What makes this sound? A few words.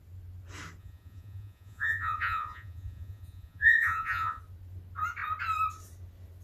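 pet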